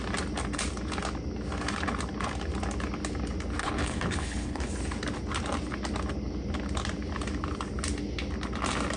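A clear zip-top plastic bag being pressed and smoothed down into a plastic bucket by hand, crinkling and crackling in a quick, irregular run of small clicks.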